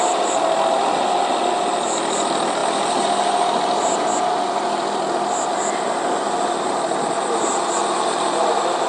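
John Deere 5045D tractor's three-cylinder diesel engine running steadily as it works a rotary tiller through flooded paddy mud on cage wheels. Pairs of short, high chirps recur about every two seconds over the engine.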